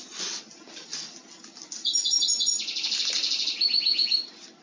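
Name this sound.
songbird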